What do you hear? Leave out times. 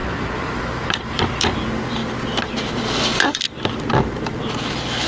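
Camera handling noise: a series of sharp clicks and rubbing from fingers on the camera body.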